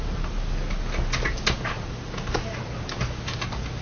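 Computer keyboard keys pressed in a scattered, irregular series of light clicks, over a faint steady low hum.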